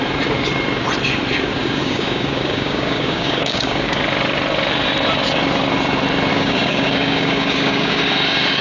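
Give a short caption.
Westland Lynx helicopter flying close by: a loud, steady rotor and turbine sound with a constant low hum.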